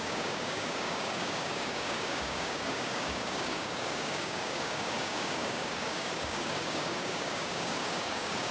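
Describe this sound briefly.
Waterfall and its stream cascading over rocks: a steady, even rush of falling water.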